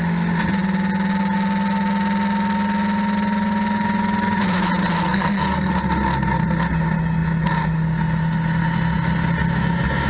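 Mitjet race car engine heard from inside the cockpit, pulling hard in fifth gear with its note slowly rising. About four and a half seconds in, the note breaks and drops as the car slows and shifts down to fourth, then runs on at lower revs.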